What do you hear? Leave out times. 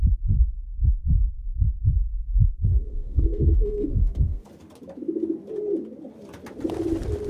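Added soundtrack.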